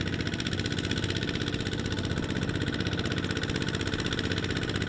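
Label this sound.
tractor engine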